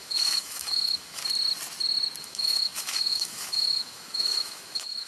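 A cricket chirping steadily, about two short high chirps a second, over the crackle of a wood campfire. About four and a half seconds in there is one sharp loud crack.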